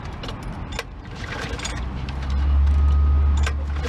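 Push lawn mower's small engine being started, with a low, steady rumble coming in about two seconds in.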